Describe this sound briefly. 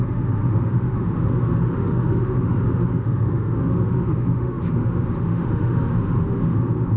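Steady in-cabin noise of a car cruising on a motorway: an even, low rumble of tyres and engine, with a few faint ticks.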